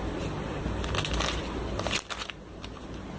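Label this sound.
plastic packet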